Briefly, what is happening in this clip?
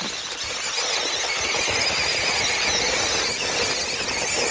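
Electric motors and plastic gear trains of a brick-built RC off-road truck whining as it crawls over dirt and rocks, the whine rising and falling, with a few brief breaks.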